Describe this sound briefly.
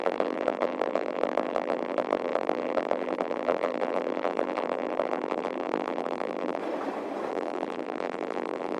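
Hopper wagons of a limestone freight train rolling past, their wheels clattering over the rail joints in a steady stream of knocks.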